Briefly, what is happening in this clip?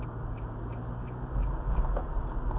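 Car running, heard from inside the cabin through a dashcam: steady road and engine noise.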